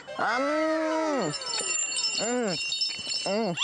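Wordless voice calls, each rising and then falling in pitch: a long one over the first second and a half, then shorter ones about two and a half and three and a half seconds in, ending with quick upward glides.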